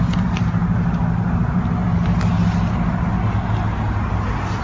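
Idling car engine: a steady low hum, with a few light clicks from handling.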